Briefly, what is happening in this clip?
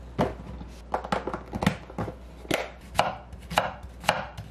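A chef's knife slicing green onions on a wooden cutting board.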